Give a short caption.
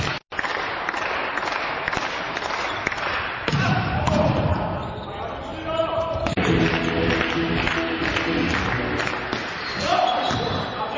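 Indoor volleyball rallies in a large hall: the ball is struck and hits players' arms and the floor, with each impact echoing. Voices carry through the hall, and the sound changes abruptly a few times where short clips are cut together.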